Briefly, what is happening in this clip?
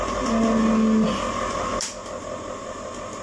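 Electric ice cream maker (gelatiera) running with a steady hum and whine.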